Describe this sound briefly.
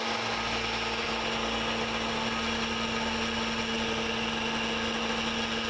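Remote-control wheel loader with a lawn mower attachment running steadily: a constant motor whine with many overtones whose pitch briefly wavers a few times as the machine drives and mows.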